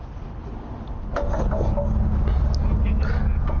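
Wind buffeting the microphone: a low rumble that swells up about a second in and stays loud, with faint voices in the background.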